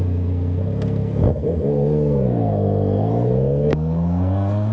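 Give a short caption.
Yamaha MT-09's inline three-cylinder engine heard from the rider's seat: it pulls hard through the gears with quick upshifts, holds a steady cruise.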